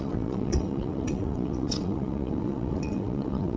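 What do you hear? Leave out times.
Close-miked eating: a person slurping and chewing a mouthful of noodles, with a few short, sharp clicks scattered through.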